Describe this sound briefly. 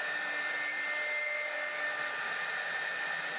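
Air-cooled CNC router spindle running at high speed.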